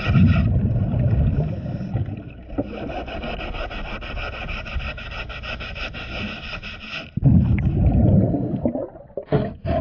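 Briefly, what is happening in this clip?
Hand scraper rasping across a boat hull underwater, scraping off marine growth in runs of strokes that stop and start.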